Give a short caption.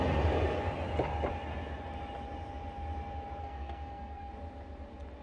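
EN62A-102 electric multiple unit passing close and rumbling away.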